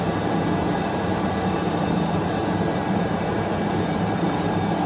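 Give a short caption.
Steady drone of a jet airliner in flight: a dense low rumble with a steady high engine whine over it.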